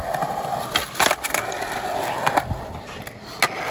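Skateboard wheels rolling steadily over smooth concrete, with a few sharp clacks: one cluster about a second in, two close together halfway through and one more near the end.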